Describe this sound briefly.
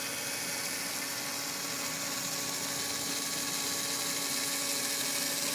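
Small Lego electric motor whining as it turns a Lego Technic model of the VW Beetle flat engine on a dyno, over a steady hiss.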